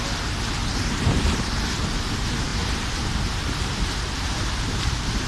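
Wind buffeting a phone microphone on open water: a steady rushing noise with low rumbling, and a heavier gust about a second in.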